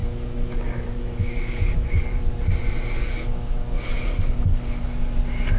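A person breathing audibly through the nose close to the microphone, about four breaths a second or so apart, over a steady low hum and a few low bumps.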